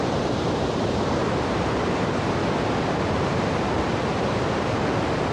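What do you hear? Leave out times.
Steady rushing of water from a nearby creek and falls.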